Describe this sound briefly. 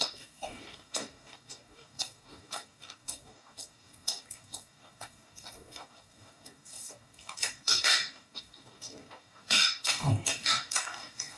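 Metal spoon scraping and clinking against a glass baking dish while scooping rice, in irregular sharp strokes, loudest in short clusters.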